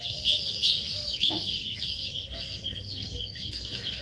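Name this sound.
birds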